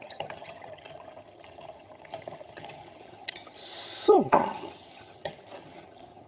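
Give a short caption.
Glass bottles and a glass measuring jug clinking and knocking on a counter as drink ingredients are measured out, in scattered clinks and knocks.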